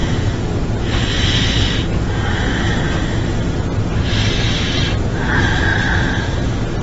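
A person's slow, even breathing while holding a yoga pose: a brighter hiss followed by a softer, lower one, repeating about every three and a half seconds, three breaths in all. A low, steady room hum lies underneath.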